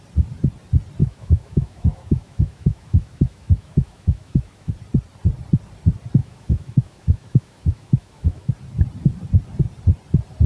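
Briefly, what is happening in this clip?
A woman's heartbeat picked up by a microphone against her chest.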